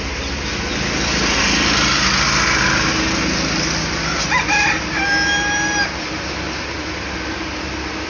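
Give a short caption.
A steady low rumble.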